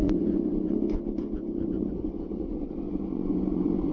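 Motorcycle engine idling steadily, its tone shifting slightly about two seconds in.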